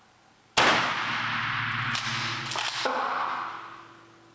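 French military pump-action shotgun being fired, echoing in an underground range: a loud shot under a second in that rings on, then sharp clacks and another blast near the three-second mark that dies away by about four seconds.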